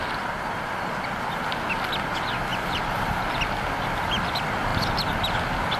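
Newly hatched bald eaglet peeping: short, high chirps that start about one and a half seconds in and come more often toward the end, over a steady hiss.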